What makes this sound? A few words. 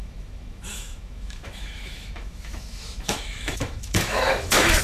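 shotgun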